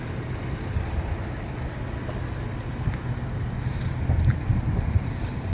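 Low, steady outdoor background rumble with a few faint ticks about four seconds in.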